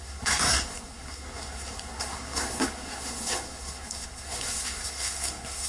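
Wall-mounted metal mailbox being handled: one sharp clack about half a second in, then a few lighter knocks as a folder is pulled out of it.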